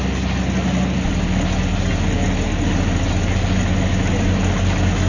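Kubota DC70 Plus combine harvester's diesel engine running steadily as the machine moves through the rice paddy, with a fast, even pulsing under its drone and a wide mechanical hiss from the working machinery.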